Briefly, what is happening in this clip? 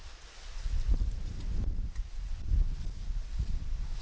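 Wind buffeting the microphone in gusts, a heavy low rumble that rises and falls, with a few faint clicks scattered through it.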